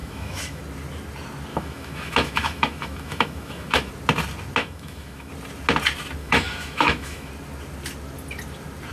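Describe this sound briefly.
Hands kneading, squeezing and slapping sticky bread dough in a plastic bowl.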